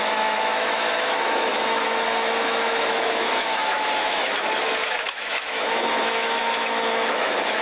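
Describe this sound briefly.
Rally car engine running hard at steady high revs, heard from inside the cabin over loud tyre and gravel noise.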